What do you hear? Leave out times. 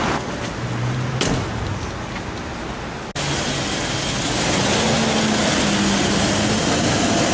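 Street and car noise.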